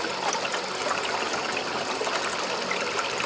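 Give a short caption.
Water lapping against the hull of a small bass boat: a steady trickling wash sprinkled with small splashes.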